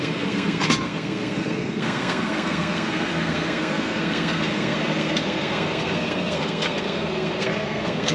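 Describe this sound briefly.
Kioti NS6010 tractor's diesel engine running steadily.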